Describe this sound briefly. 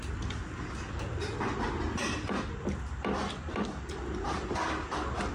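Close-up eating sounds: fingers mixing rice and curry on steel plates and mouths chewing, with about eight irregular sharp clicks and short crunches over a low steady hum.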